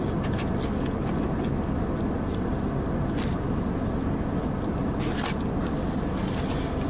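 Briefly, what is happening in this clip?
Steady low rumble inside a parked car, with faint chewing and a few soft clicks of biting into fries and a sauced chicken finger.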